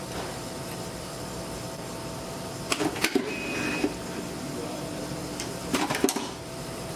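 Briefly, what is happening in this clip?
Steady hum of the SD-110's vibratory feeder bowl.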